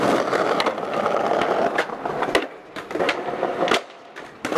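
Skateboard wheels rolling over rough concrete and asphalt, broken by sharp clacks and slaps of the board striking the ground; the loudest slap comes about two and a half seconds in, another about a second and a half later, after which the rolling fades.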